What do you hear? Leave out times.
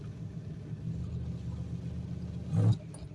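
Turbocharged Ford 351 Windsor small-block V8 of a Fox-body Mustang heard from inside the cabin while driving: a steady low engine drone.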